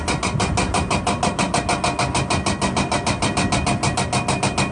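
Hydraulic breaker on a Caterpillar 336 excavator hammering rock: rapid, even blows, about ten a second.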